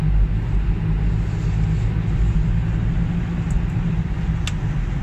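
Steady low road rumble of a car driving at speed, heard from inside the cabin: tyre and engine noise with no change in pace. A few faint clicks about three and a half and four and a half seconds in.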